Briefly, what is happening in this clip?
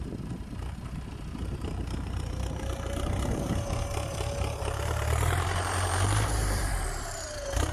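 MTZ-82 tractor's turbocharged diesel engine working as the tractor pushes snow with a front blade, a whistle rising and falling as the revs change.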